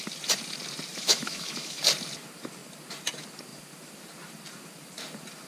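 Kitchen knife chopping lettuce and then slicing radishes on a plastic cutting board: sharp, irregular knocks of the blade against the board, coming more often in the first half and more sparsely later.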